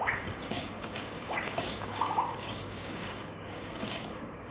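Dry-roasted lentils, sesame seeds and dried red chillies being poured from a steel plate into a stainless-steel mixer-grinder jar, falling onto the steel in scattered light rattles, with a plastic spatula scraping them off the plate.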